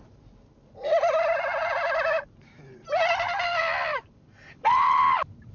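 Young goat kid bleating three times inside a car: loud, quavering calls, each shorter than the last.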